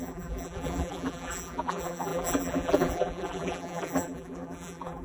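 A Blue Heeler's paws and claws pattering on a hard laminate floor as it trots off to fetch its toy and comes back. The light, quick clicks are busiest in the middle.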